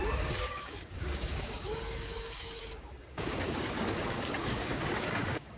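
Machine hissing, like a spray, in several stretches that start and stop abruptly: a short break about a second in, a longer gap around the middle, and a quieter stretch near the end.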